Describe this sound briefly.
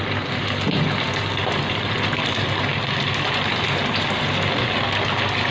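Flour-coated chicken pieces deep-frying in hot oil in a wok on high flame.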